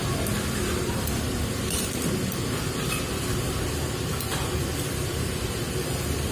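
Eating noises: scattered light clicks of wooden chopsticks against the bowl and crunching bites of crisp fried wonton, over a steady background hum.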